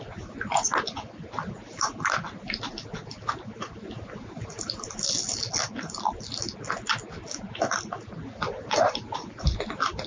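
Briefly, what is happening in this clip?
Close-miked eating of mini Thai durian: wet mouth sounds of biting and chewing the soft flesh, made up of many irregular sharp clicks and smacks.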